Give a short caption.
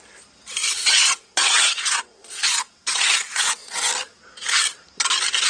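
A hand trowel scraping and spreading wet rapid-set cement patch over a concrete patio surface, in about eight quick strokes with short pauses between them.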